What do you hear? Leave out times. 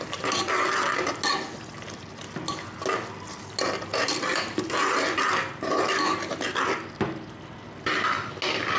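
Metal spoon stirring okra and tomato masala in a metal pot.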